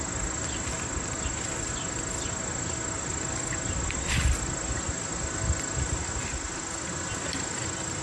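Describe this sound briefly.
Insects such as crickets trilling steadily in a high, continuous tone.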